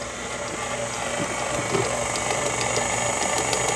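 KitchenAid Pro 500 stand mixer running on low speed, its flat beater turning flour into the wet batter: a steady motor hum with faint light ticks.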